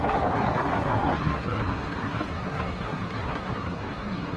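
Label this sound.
wind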